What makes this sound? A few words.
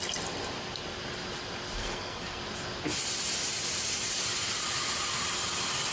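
pouring water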